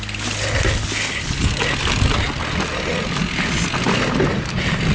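Mountain bike riding down a dirt forest trail: tyres rolling over earth and fallen leaves, with the bike rattling irregularly over bumps.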